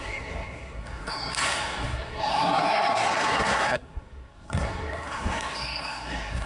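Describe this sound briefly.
Table tennis ball clicks in a sports hall.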